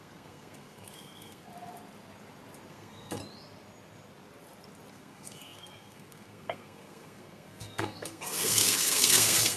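A short rush of running or poured liquid, about a second long and about eight and a half seconds in, followed by a few light clicks and knocks.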